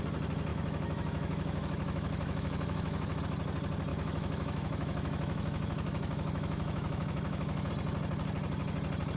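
Engine of a small motorized passenger boat running steadily under way, with a fast, even beat.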